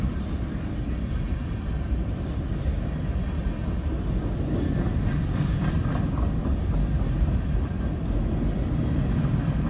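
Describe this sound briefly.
Tank cars and covered hoppers of a long mixed freight train rolling past over a road crossing: a steady low rumble of steel wheels on the rails.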